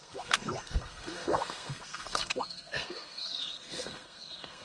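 Water dripping and plopping as a wet fishing net and rope are pulled up out of the water onto a bamboo raft: a scatter of short drips and small splashes, loudest in the first couple of seconds and thinning out after.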